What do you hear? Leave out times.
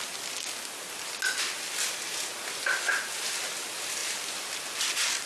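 Light clicks and taps of paint cups being handled and set down, with soft rustling from the gloved hand, over a steady faint hiss.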